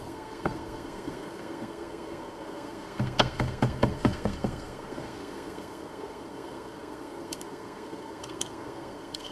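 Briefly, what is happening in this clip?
Metal clinks and clicks of a steel sleeve being handled, slid on and turned on an electric motor's shaft, over a faint steady hum.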